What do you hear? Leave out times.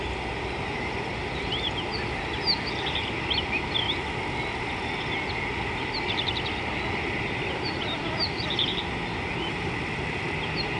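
Small birds chirping in many short, high calls scattered through, over a steady background hiss.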